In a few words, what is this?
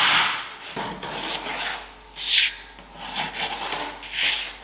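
scroll saw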